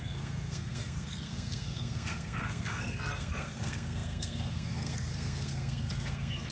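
Outdoor field ambience: a steady low hum, with small birds chirping at intervals and a short run of calls about two seconds in.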